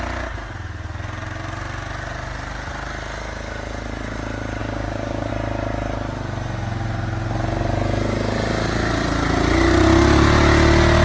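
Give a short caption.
ATV engine running as the quad is ridden through deep snow, its pitch rising and falling with the throttle.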